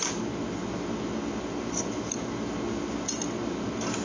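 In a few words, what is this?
cutlery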